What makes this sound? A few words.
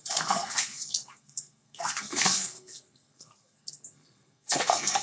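splashing water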